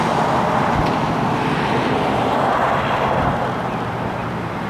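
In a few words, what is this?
traffic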